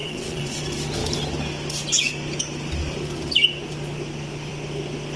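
Budgerigars chirping: a few short, sharp chirps spaced a second or two apart, over a steady low hum.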